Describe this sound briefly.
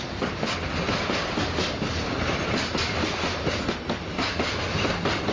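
Container freight train's flat wagons rolling past close by, their wheels clacking over the rail joints in a steady, continuous run of clicks over the rumble of the train.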